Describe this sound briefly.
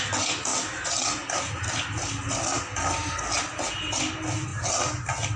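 Metal spoon scraping and clinking against a metal kadai in quick, uneven strokes as it stirs dry rice rava, dry-roasting it until it gives off its aroma.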